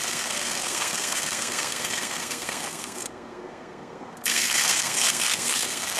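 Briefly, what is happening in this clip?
High-voltage arcs from a ZVS-driven flyback transformer crackling and sizzling across the metal layer of a CD-R, burning it away.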